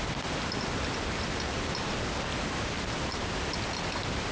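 Cats eating dry kibble: faint, irregular crunching clicks, a dozen or so spread unevenly over a low room hiss.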